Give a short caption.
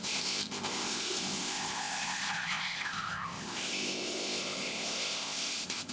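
Drift car engine revving hard, its note dropping and climbing again several times, with tyres squealing as the car slides.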